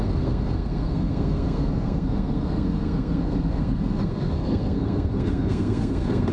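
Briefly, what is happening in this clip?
Loud, steady rumble of an airliner in flight, heard from inside its lavatory.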